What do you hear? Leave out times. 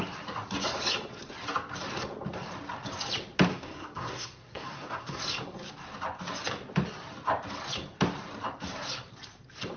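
Hand plane being pushed along a wooden board in quick, repeated strokes, the blade shaving the surface smooth on each pass.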